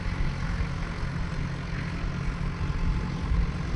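Tractor engine running steadily as a low hum, heard from some distance.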